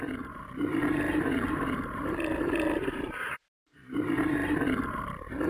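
A series of drawn-out growling roars, each about a second long, for the toy dinosaur and shark at play, over low water sloshing around a half-submerged camera. The sound cuts out completely for a moment just before the middle.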